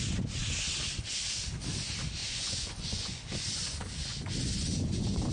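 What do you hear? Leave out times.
Paint roller on a long pole spreading roofing glue over a wooden roof deck.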